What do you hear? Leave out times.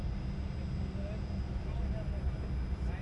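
Cabin noise of a Fokker 100 on the ground at low power: a steady low rumble from its rear-mounted Rolls-Royce Tay turbofans with a thin, steady high whine over it.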